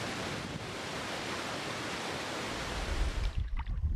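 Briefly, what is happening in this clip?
Steady rush of water from a small stream cascade tumbling over rocks.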